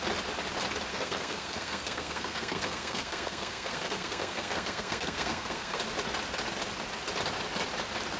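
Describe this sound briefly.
Steady heavy rain falling.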